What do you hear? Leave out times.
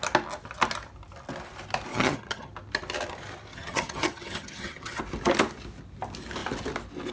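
Hands handling a thin black plastic packaging tray and the RC helicopter parts in it.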